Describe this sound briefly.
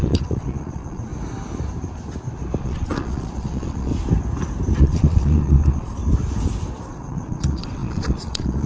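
Hands working a small Allen key into a plastic phone mount: uneven rustling and handling noise.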